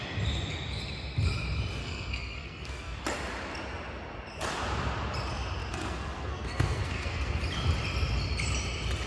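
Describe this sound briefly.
Badminton play on court mats: sharp cracks of rackets striking the shuttlecock, shoes squeaking in short high chirps, and thuds of footwork, with several courts going at once.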